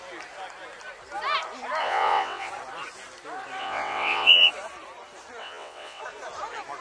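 Indistinct shouting and chatter from rugby players and onlookers, with loud raised calls about one and a half and three and a half seconds in. About four and a half seconds in comes a brief, shrill high-pitched tone, the loudest sound.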